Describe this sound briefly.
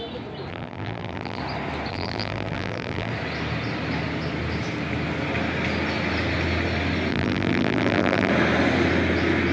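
Steady low rumble of a passing vehicle growing gradually louder, with faint high bird chirps over it.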